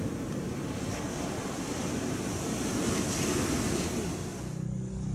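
Rushing wind and ocean surf noise on an outdoor camera microphone. About five seconds in it cuts off abruptly and a steady low hum takes over.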